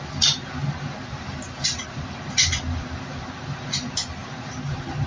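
A boning knife scraping and slicing meat away from the bone of a hanging beef hindquarter: about six short, sharp scrapes, over a steady low hum.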